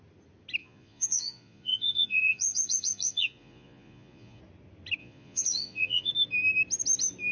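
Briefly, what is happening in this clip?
Tledekan gunung, a blue flycatcher, singing three bouts of rapid, high, whistled notes, many of them falling sharply.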